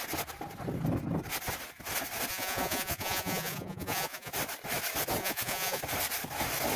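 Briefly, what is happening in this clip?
A straightedge scraping back and forth through a bed of loose, gritty sand-cement mortar, an uneven rasping that swells and dips with each stroke, as the floor bed is screeded level for tiling.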